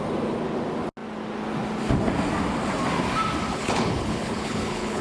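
BMX bike tyres rolling on a wooden ramp over a steady hall hum, with a louder rumble about two seconds in. The sound cuts out for an instant about a second in.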